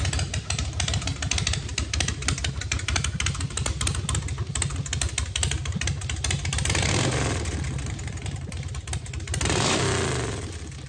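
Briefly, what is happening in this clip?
Harley-Davidson Dyna's V-twin engine running loud through open stainless-steel slash-cut shotgun drag pipes, with an uneven, pulsing idle.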